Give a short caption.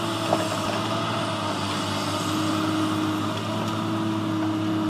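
Diesel engine of a grapple log loader running steadily as it works, its pitch dipping briefly now and then.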